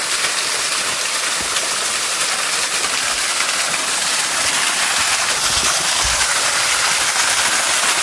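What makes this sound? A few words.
waterfall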